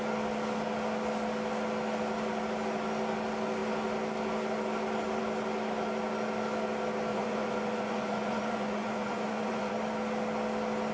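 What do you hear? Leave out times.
Steady cabin drone of a Bombardier CRJ-200's rear-mounted General Electric CF34 turbofans at ground idle: a constant hum of several steady tones over a hiss of cabin air.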